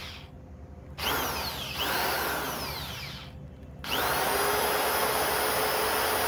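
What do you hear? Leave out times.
Planet Power EID-700 RV 700 W corded drill motor running in three short runs, each spinning up to a steady whine and winding down when the trigger is let go. The motor runs fine but the chuck does not turn, which the repairer suspects is a damaged gear.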